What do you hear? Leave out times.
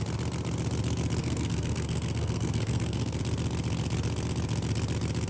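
Drag racing car's V8 engine idling steadily at the starting line.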